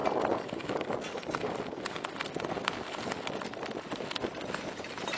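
Choppy lake water slapping and splashing against a boat's hull, with irregular sharp knocks over a steady rush of water and wind.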